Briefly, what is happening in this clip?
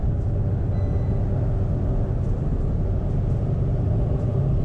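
Steady low rumble of a moving vehicle with a faint droning tone over it.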